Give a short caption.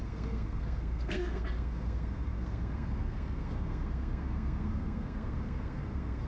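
Outdoor garden ambience picked up through a cheap electret condenser mic sealed inside a balloon as a windscreen: a steady low rumble under a faint even hiss.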